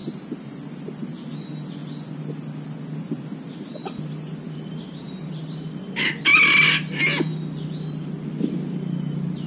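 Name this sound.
rooster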